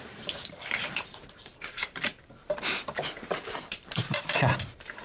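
Markers scratching and squeaking on paper answer cards in short, quick strokes, with a louder run of strokes about four and a half seconds in.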